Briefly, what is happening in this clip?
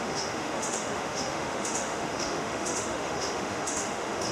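Forest ambience: a steady rustling hiss of wind through leaves.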